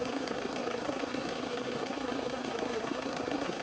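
An engine idling steadily: an even hum with a fast, regular low pulse.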